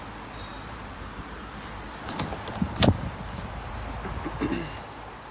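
A single sharp click about two and a half seconds in, over a low rumble of movement: the Jeep Renegade's door latch as the door is opened to get into the cabin.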